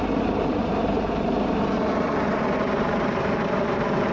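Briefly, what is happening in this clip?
Helicopter flying low overhead.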